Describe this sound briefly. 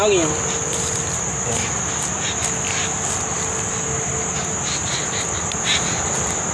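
Steady high-pitched buzz of insects.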